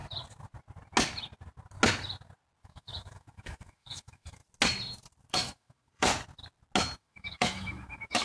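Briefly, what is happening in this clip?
Axe chopping into wood.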